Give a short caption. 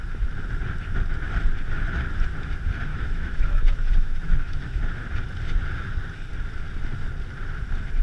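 Mountain bike rolling over a rough, rocky track, heard through a handlebar-mounted camera: a steady rumble of tyres and frame, jolted by the bumps, with wind on the microphone.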